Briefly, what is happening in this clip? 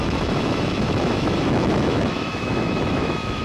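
Zipline trolley pulley whining steadily along the steel cable, with wind rushing loudly over the microphone during the ride.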